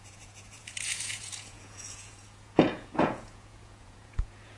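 Dried red pepper flakes being sprinkled onto raw vegetables in a stainless steel pot: a brief, faint rustling hiss, then a few light clicks and a soft thump of the spice container being handled.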